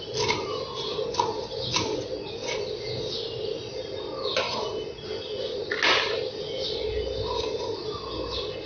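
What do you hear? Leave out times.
Kitchen knife slicing fresh ginger into thin strips on a wooden chopping board.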